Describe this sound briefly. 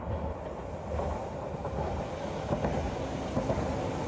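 Electric commuter train passing close by.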